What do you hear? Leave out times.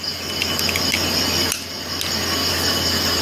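Sharp metal clicks and clacks of folding stainless-steel multi-tool pliers being handled, their handles and jaws opened and closed, over a steady high-pitched chirring and a low hum.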